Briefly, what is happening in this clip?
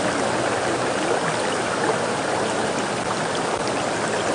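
Shallow river running over rocks.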